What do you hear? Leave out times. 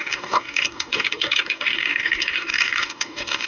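Screwdriver undoing the bolts that hold a microwave oven's magnetron: a run of small metallic clicks and ticks as the screwdriver turns and the bolts come loose.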